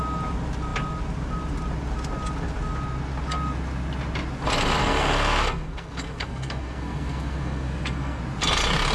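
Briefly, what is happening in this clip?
Excavator's diesel engine running steadily, heard from inside the cab.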